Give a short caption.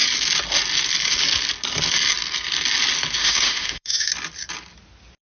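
Solid hard-wax beads rattling and scraping against a metal wax-warmer pot as a wooden spatula stirs them, with a few abrupt breaks.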